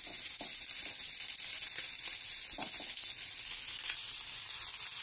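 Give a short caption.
Rice-flour-coated fish pieces shallow-frying in oil on a tawa: a steady high sizzle with a few scattered pops.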